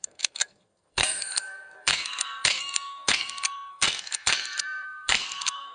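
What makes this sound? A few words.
rifle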